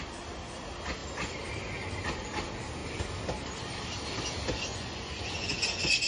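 Hiroden 3700-series articulated tram passing close by, running with a low rumble and irregular sharp knocks from its wheels on the track. A thin high wheel squeal comes in near the end.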